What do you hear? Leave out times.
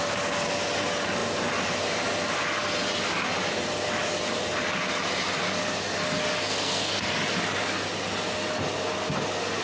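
Workshop vacuum cleaner sucking sawdust off a wooden floor through a long hose and floor nozzle: a steady rush of air with a steady motor whine, and now and then a short click.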